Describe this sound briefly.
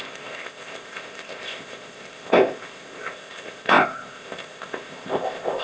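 Basenjis, an adult with four-week-old puppies: three short, sharp dog yelps.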